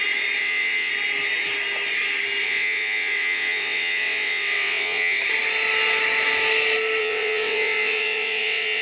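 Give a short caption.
Armor All AA12V1 12-volt handheld car vacuum running steadily: a motor whine over a hiss of airflow as the nozzle works over cloth upholstery and carpet.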